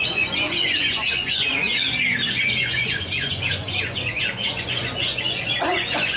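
Several caged cucak ijo (greater green leafbirds) singing at once in a contest, a dense unbroken stream of fast, overlapping chirps and trills, with one harsher call about two-thirds of the way through.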